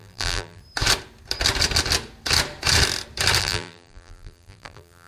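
Ratchet wrench clicking in about five quick bursts of strokes while it tightens an Allen bolt on a new two-piece clutch brake, inside a truck's clutch housing.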